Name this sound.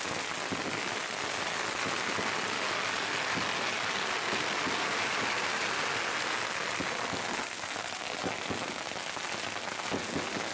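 firecrackers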